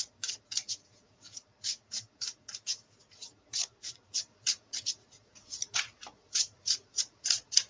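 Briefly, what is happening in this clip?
A deck of oracle cards being shuffled by hand.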